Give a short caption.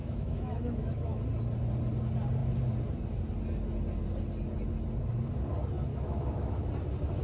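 Volvo B9TL bus's 9-litre straight-six diesel engine and Voith automatic gearbox heard from inside the lower deck, its drone rising and falling in pitch in several surges as the bus accelerates and changes gear.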